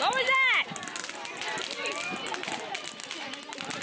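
A person's loud, rising-and-falling exclamation in the first second, then the steady crackling of a ground fountain firework spraying sparks on the pavement, with faint voices behind it.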